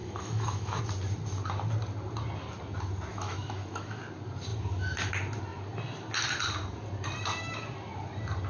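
A beagle eating from a metal food bowl: scattered clinks and scrapes of the bowl, with a few louder clatters in the second half, over a steady low hum.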